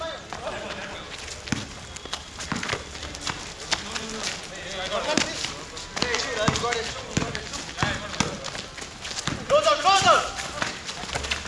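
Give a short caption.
Basketball bouncing on a concrete court in a pickup game, a string of short knocks from dribbling and footwork, with players calling out to each other throughout.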